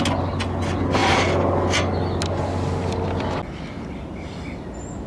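Hands handling the metal chassis and cabinet of a vintage tube television: rubbing and scraping with a few sharp clicks and light knocks, over a steady low hum. The sound drops away abruptly a little past halfway.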